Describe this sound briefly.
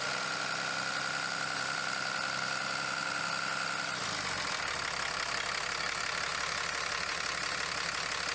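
Cummins 6.7L turbo-diesel in a 2009 Dodge 5500 running at idle.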